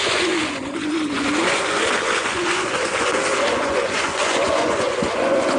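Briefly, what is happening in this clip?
Sur-Ron X electric dirt bike's motor and drivetrain whine.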